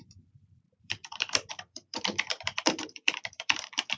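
Typing on a computer keyboard: a quick, dense run of key clicks starting about a second in.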